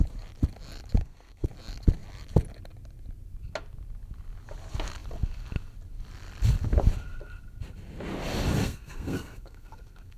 Sound effects > Human sounds and actions
Squeaky boots walking
Created by recording actual doc martins being manipulated (i.e. stomped or placed at varying intensity and also in different ways). Stomping on carpet as well as cardboard. Captured on SM58.
boots, foley, squeak, walking